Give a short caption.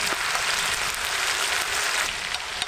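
Marinated chicken slices frying in hot oil in a large iron pan, the oil sizzling hard.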